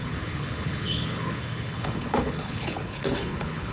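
A long ruler being handled and set down on a paper pattern sheet on a table: two light knocks about a second apart, a little past halfway, over a low steady background hum.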